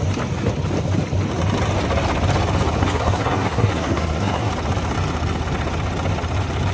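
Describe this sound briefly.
Rock crusher breaking stones: rocks cracking and grinding in dense, irregular knocks over the machine's steady low hum.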